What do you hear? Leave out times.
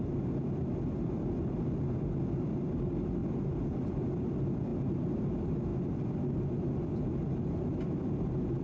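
Boeing 737-800 in cruise, heard inside the cabin: a steady low drone of its CFM56-7B turbofan engines and the air rushing past the fuselage.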